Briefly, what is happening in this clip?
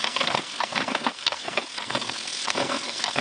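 Garden hose spray nozzle jetting water onto river rocks in a metal wheelbarrow: a steady hiss of spray and splashing, with many small clicks and taps as the water and stones knock about while the rocks are rinsed clean.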